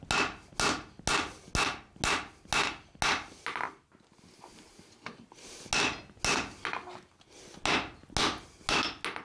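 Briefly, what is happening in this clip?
Hand hammer striking a glowing steel hammer head on the anvil, smoothing its peen.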